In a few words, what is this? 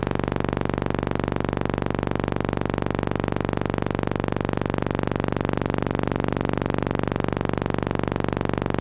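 drone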